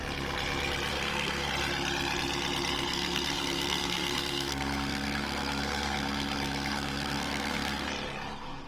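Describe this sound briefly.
Ferrari 360 Modena's 3.6-litre V8 idling steadily through a PowerCraft aftermarket exhaust with its valves open.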